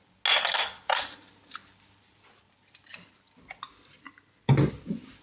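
Hands handling camera gear and packaging on a surface. A quick cluster of sharp clicks and rattles comes about half a second in, with faint scattered ticks after it, and a duller knock about four and a half seconds in.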